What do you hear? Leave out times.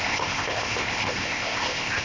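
Irregular light crackles and rustles of footsteps on dry leaf litter over a steady outdoor hiss.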